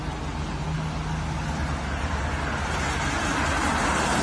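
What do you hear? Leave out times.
Cars passing on a rain-soaked road, tyres hissing on the wet tarmac.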